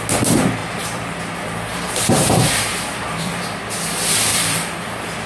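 Workbench handling noises from an old electric fan motor and a pair of pliers: a clunk about half a second in, a louder double clunk just under two and a half seconds in, and a short sharp click near the end, over a faint steady low hum.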